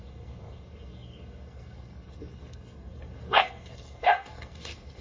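Boerboel barking twice in quick succession, two short loud barks about three and a half seconds in.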